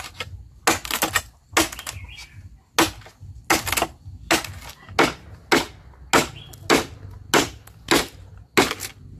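Hooked machete chopping into a bamboo pole: a sharp crack with each stroke, the strokes coming steadily a little under two a second.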